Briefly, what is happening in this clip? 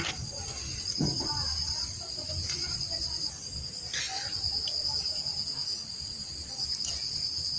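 Crickets chirring in a steady high trill that breaks off briefly a few times, over the rustle and crinkle of a plastic bag being handled, with a few sharp clicks.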